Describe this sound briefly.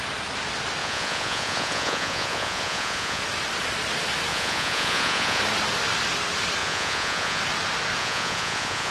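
Steady rain hiss with street traffic on wet roads.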